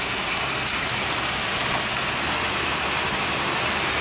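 A car on the move, heard from inside the cabin: steady road and wind noise over the 1962 Ford Fairlane's 200 cubic-inch straight-six engine running, with one sharp click about a second in.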